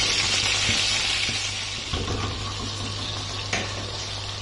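Seekh kababs on metal skewers sizzling in hot oil on a flat iron tawa. The sizzle drops to a quieter hiss about two seconds in, and there is one sharp click near the end.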